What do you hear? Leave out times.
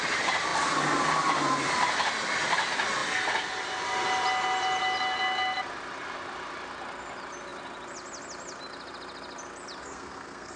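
Level crossing warning bells ringing steadily with the barriers down.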